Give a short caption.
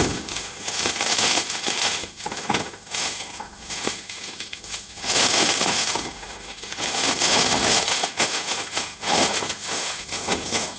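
Plastic salad bag crinkling and rustling in irregular bursts as bagged lettuce is shaken out of it.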